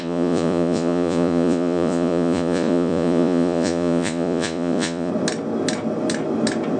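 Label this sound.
blacksmith hammer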